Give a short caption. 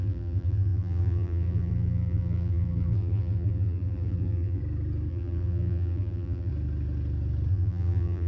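A machine running steadily close to the microphone: a loud, even low hum that starts abruptly just before and keeps on without a break.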